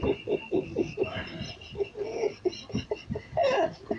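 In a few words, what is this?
laughter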